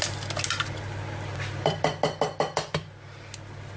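An egg being cracked over a glass mixing bowl: a few light shell clicks near the start, then a quick run of about seven sharp taps and cracks around the middle. A steady low hum from the preheating oven runs underneath.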